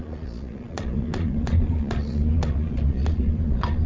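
A series of sharp clicks, about three a second from about a second in, from a fingertip tapping the Epson ET-16600 printer's touchscreen, over a low steady hum.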